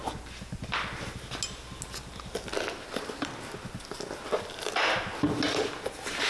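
Cobbler's pincers gripping and working at the crepe rubber sole of a Clarks Wallabee boot: a scattering of small, irregular metal clicks and scrapes as the tool is handled, with the boot set on an iron last.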